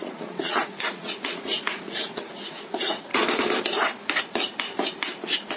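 Metal spoon scraping and stirring crumbly butter-and-flour roux against a metal kadhai as the flour is roasted. The strokes come quick and repeated, about three a second, with one longer scrape a little past halfway.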